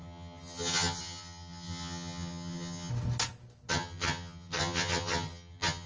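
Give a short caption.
Firecrackers going off inside a running microwave oven.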